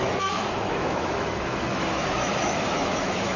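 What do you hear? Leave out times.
DAF tractor unit with an empty flatbed trailer driving past, its diesel engine running with tyre and road noise, loud and fairly steady throughout.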